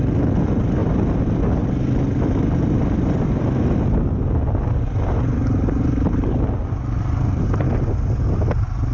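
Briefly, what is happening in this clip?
KTM dirt bike engine running under way.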